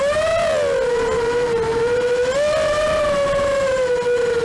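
Racing quadcopter's brushless motors (Emax 2204 2300 kV with three-blade 5045 props) whining, heard from on board the quad. The pitch rises and falls with the throttle: it climbs about half a second in, dips, climbs again a little past halfway, then eases down near the end.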